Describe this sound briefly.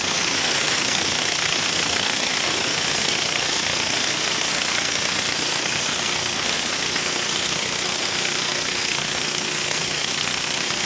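Corn grinding mill driven by a small single-cylinder petrol engine, running steadily at speed while it grinds dry corn kernels into meal.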